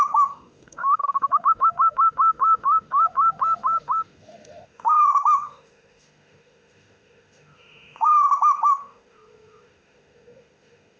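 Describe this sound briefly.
Zebra dove (perkutut) cooing.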